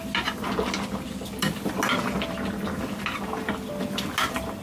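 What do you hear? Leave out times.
Metal ladle stirring simmering nettle greens in a metal kadai, scraping the pan, with a few sharp clinks of ladle on pan.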